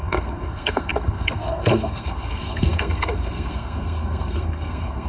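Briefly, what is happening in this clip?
Handling sounds from hands working under a car at the transfer box's filler hole: a few sharp clicks and knocks.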